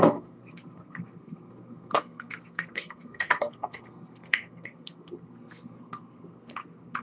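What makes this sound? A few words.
vape gear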